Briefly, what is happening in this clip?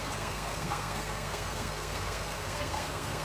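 Aquarium aeration and filtration: steady bubbling, trickling water over a low, continuous pump hum.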